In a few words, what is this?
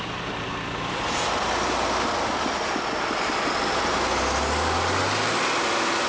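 truck engine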